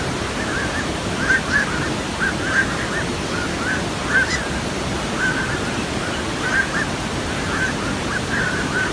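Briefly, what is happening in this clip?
Chorus of many roosting waterbirds, egrets, herons and Asian openbill storks, calling from a colony in the treetops.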